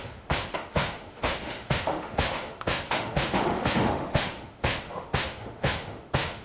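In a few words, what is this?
footsteps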